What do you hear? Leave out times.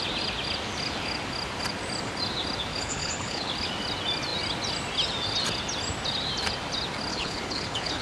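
Outdoor natural ambience: a high, rapid, evenly pulsing note runs on with a few short breaks, over a steady hiss, with scattered brief bird chirps and a few faint clicks.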